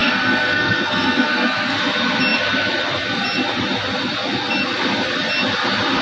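Touchscreen controller of a handheld fiber laser welding machine giving short high beeps as its keys are pressed, several times about a second apart, over a steady rushing machine noise.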